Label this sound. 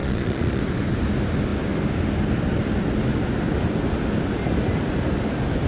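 waterfall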